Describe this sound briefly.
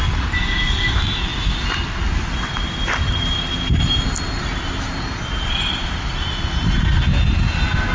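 Outdoor ambience.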